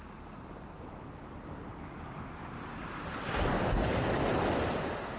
Amble, Morpeth, UK - Falling tide ... Amble ...
Falling tide ... Amble ... lavalier mics on T bar fastened to mini tripod ... bird calls from passing black-headed gulls ...
21 September 2017, 06:00